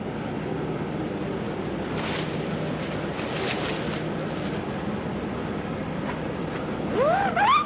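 Wind noise on the microphone together with the crackling rustle of clear plastic lumber wrap being handled. Near the end comes a short squeal that rises and falls in pitch.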